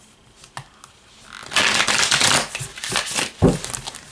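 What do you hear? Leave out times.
A deck of round tarot cards being shuffled by hand: papery rustling of the cards.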